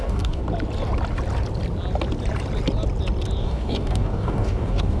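Kayak paddle dipping and pulling through calm water, with small splashes, drips and light knocks, over a steady low rumble.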